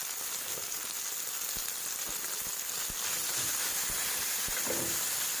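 Chicken pieces sizzling and crackling in hot oil in a metal frying pan, with a few light knocks and scrapes from a spatula stirring them in the pan.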